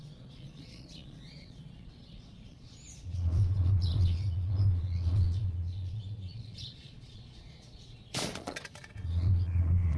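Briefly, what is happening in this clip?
Small birds chirping.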